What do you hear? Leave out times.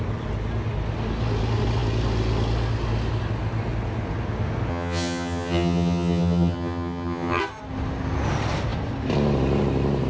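Heavy truck's diesel engine running under load, heard from inside the cab, its pitch changing in steps several times through the gears.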